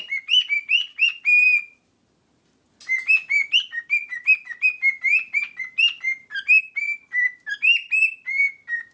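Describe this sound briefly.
Cockatiel singing.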